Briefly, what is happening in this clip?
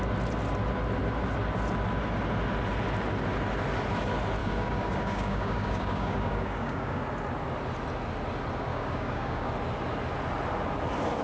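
EMD GP38-2 diesel-electric locomotive, a 16-cylinder two-stroke, running under power as it pulls covered hoppers away.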